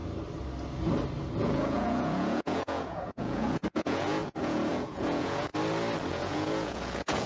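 Late-1970s Ford F-series pickup's engine revving hard up and down during burnout donuts, with tyres screeching on pavement. The sound cuts out abruptly several times partway through. A crash comes near the end.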